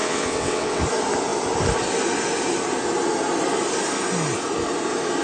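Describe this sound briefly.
Old gas ring, modified from town gas to run on propane, burning with a steady hiss of flame under bronze half-rings being heated for soldering.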